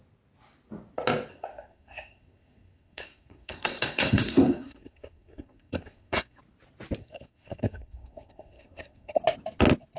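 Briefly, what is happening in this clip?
Silicone spatula scraping crushed frozen strawberries from a chopper bowl into a plastic measuring jug, with clicks and taps against the plastic.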